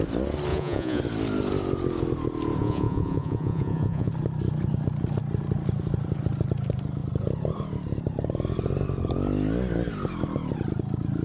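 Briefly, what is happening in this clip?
Vintage trials motorcycle engine running at low revs, blipped up and back down in short bursts several times.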